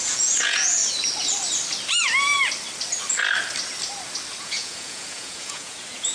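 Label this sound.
toucan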